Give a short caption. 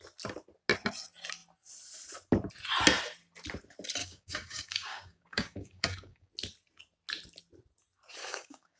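Close-up chewing of soupy momos, with many short, irregular clicks and scrapes of spoons and forks on ceramic plates.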